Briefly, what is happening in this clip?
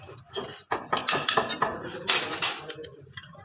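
Spanner or ratchet working bolts on a tractor engine: a run of metallic clicks and clinks of tool on steel.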